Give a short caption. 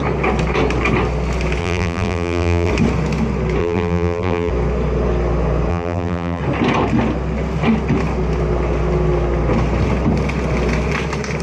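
Komatsu hydraulic excavator running, its engine droning and hydraulics whining on and off as the bucket works at a tree and brush.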